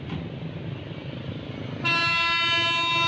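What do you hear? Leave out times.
Train horn sounding on one steady pitch: three short blasts.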